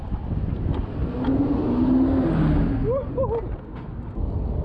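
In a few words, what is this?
freight train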